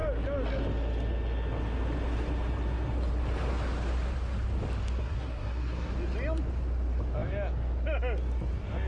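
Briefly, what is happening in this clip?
Electric fishing reel winding in a heavy fish from deep water, its motor giving a steady thin whine over a loud low rumble of boat engine and wind on the microphone.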